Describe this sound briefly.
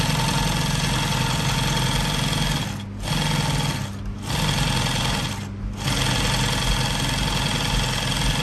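SMITCH SM20U43 zigzag/straight-stitch industrial sewing machine stitching at speed.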